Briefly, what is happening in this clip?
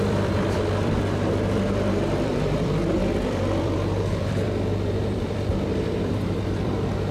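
A motor or engine running steadily with a low hum, with a few faint clicks over it.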